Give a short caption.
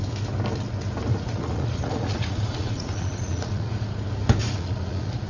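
Cooking utensils clinking and knocking against a pot while a bean stew is prepared: scattered sharp knocks over a steady low hum.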